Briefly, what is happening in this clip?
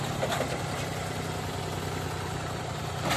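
Farm tractor's diesel engine running under load as it pulls a raised tipping trolley through dumped soil.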